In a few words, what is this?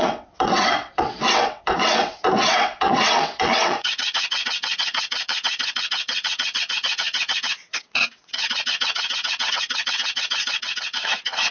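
file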